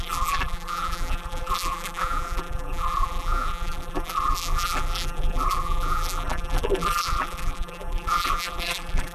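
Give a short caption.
A knife slicing garlic and green chillies held in the hand, the blade cutting through in sharp clicks.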